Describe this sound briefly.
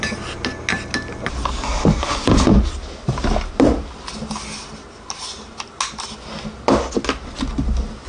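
Green tea being made in a ceramic mug.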